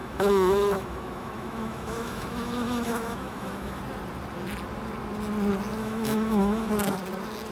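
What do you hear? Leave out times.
Honeybees buzzing at the hive entrance: a steady hum from the colony.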